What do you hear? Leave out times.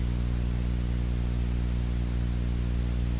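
Steady electrical hum with a stack of even overtones under a constant hiss, unchanging throughout. This is the background noise on the soundtrack of a silent film.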